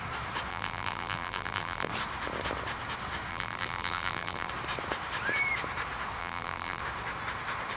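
Dog panting steadily with its tongue out. A few short high chirps come about three and a half and five and a half seconds in.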